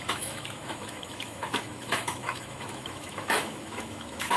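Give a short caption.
A dog lapping milk from a steel cooking pot: an irregular run of wet laps and sharp clicks, with clinks against the metal pot.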